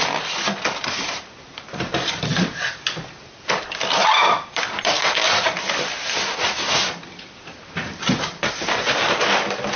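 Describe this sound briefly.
Corrugated cardboard rustling and scraping as sheets are folded around a large plate, with several spells of brown packing tape being pulled off the roll and pressed down, the loudest sounds.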